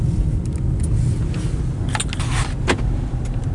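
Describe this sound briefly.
Steady low rumble of a car running, heard from inside the cabin.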